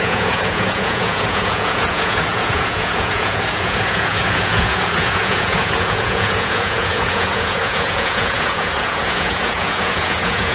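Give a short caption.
O gauge model trains running on three-rail track: 4-6-4 Hudson steam locomotives and freight cars rolling along with a steady mechanical running sound of wheels on rail.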